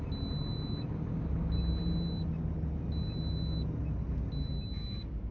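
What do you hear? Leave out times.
Large truck's diesel engine and road noise heard from inside the cab while driving, a steady low rumble with the engine note shifting.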